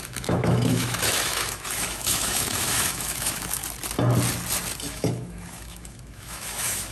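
Crumpled newspaper and a plastic carrier bag crinkling and rustling as wrapped clay pots are handled, with four sharp knocks among them, the loudest about three and a half seconds in.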